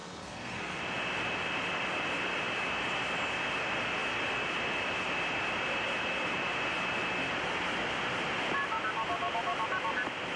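Hiss of a band-limited radio communications channel, with a thin steady high tone that stops a little past the middle and a faint low hum. Near the end comes a quick string of short two-note beeps that sound like touch-tone dialing.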